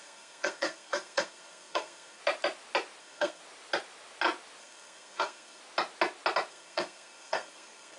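Irregular sharp clicks, roughly two a second, coming through the TV's speakers from a Roku 3 streaming player stuck on a gray loading screen. This is the static-like clicking of its glitching audio. The clicks stop about a second before the end.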